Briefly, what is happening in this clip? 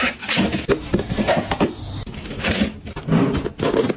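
Cosmetic bottles and cardboard boxes being handled, with light clicks and taps over a low steady hum.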